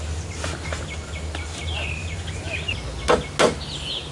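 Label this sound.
hand tool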